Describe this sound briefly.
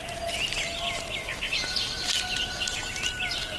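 Goats bleat briefly.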